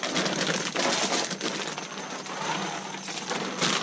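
A clear plastic bag of rye grain spawn being squeezed and crinkled by rubber-gloved hands to break up the grain, with dry straw rustling beneath; a steady, dense crackle.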